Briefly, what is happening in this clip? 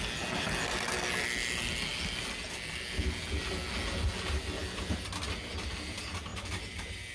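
American Flyer model train running past on the layout's track: a steady rolling, rattling noise of metal wheels on the rails.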